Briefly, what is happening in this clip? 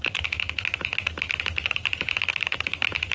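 Typing on a Monsgeek M5 aluminum full-size mechanical keyboard fitted with Akko V3 Cream Yellow Pro linear switches, tall-profile Cinnamoroll OPI PBT keycaps, a polycarbonate plate and the tape mod. It gives a rapid run of poppy key clacks.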